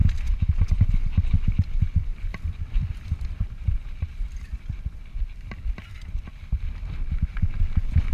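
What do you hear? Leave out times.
Yeti SB5 full-suspension mountain bike riding down rough, rocky dirt singletrack, picked up by a chest-mounted camera: a steady, irregular clatter of knocks and thumps from the tyres, suspension and frame over rocks and ruts.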